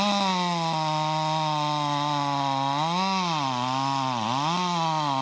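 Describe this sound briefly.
Two-stroke chainsaw making a felling cut into a cherry tree trunk at full throttle, the engine dropping off and picking back up several times and its pitch wavering as the chain bites into the wood.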